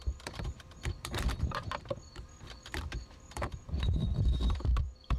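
Metal pick clicking and scraping against the plastic clip tabs of a BMW E36 steering-column wiper switch as it is pried up, in many short sharp clicks, with dull thumps from about three and a half seconds in.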